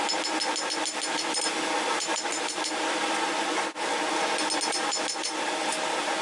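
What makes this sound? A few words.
hammer on anvil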